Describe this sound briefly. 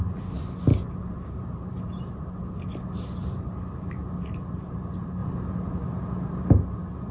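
A cat wrestling a fluffy wand toy on a rug: soft scuffing and rustling with a few dull thumps of its body and paws hitting the floor.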